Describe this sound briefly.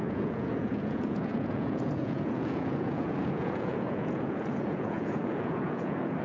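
Jet noise from a HAL Tejas fighter's GE F404 turbofan as it flies a high-rate turn.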